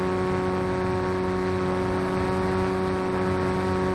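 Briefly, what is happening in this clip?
RC flying wing's motor and propeller heard from the onboard camera.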